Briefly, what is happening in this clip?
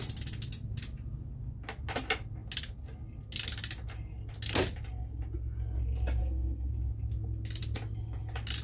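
Socket ratchet clicking in a series of irregular strokes as it screws an oil filter adapter into an engine's oil filter housing.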